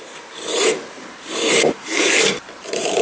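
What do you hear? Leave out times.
A carving gouge being stropped on a leather strop loaded with white honing compound.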